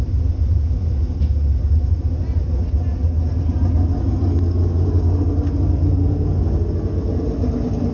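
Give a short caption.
Dirt late model's V8 engine idling with the car standing still, a steady low rumble heard from inside the cockpit.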